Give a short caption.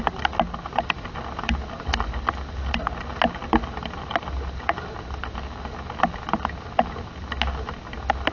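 Scattered heavy raindrops striking close by as a thunderstorm moves in.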